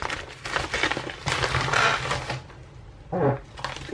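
Paper envelope and plastic packaging rustling and crinkling as the package is opened and its contents handled, with a brief hum of a voice a little past three seconds in.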